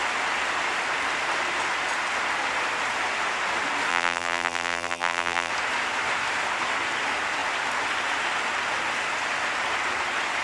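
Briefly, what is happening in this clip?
Theatre audience applauding, a steady unbroken clapping that holds at the same level throughout.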